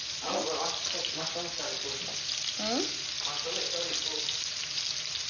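Sliced onions frying on a stovetop griddle: a steady sizzle with faint crackles, under quieter voices.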